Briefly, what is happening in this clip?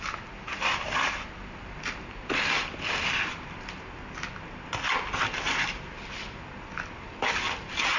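Hands scooping and pressing dry potting soil into a plastic pot, heard as irregular bursts of rustling and scraping.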